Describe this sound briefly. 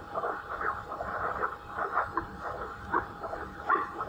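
Pulsed-wave Doppler audio from a cardiac ultrasound machine sampling mitral valve flow: rhythmic whooshing pulses that beat with the heart, with a faint steady tone beneath.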